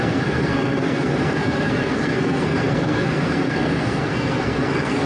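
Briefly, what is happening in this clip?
Steady cabin noise inside a Boeing 747-8 on approach: the GEnx jet engines and the rush of air over the fuselage, with a faint steady high tone.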